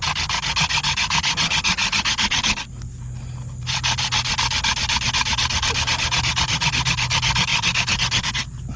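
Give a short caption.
Hand-drill friction fire: a wooden spindle twirled fast between the palms grinds in its charred socket in a wooden hearth board, a loud dry rasping rub.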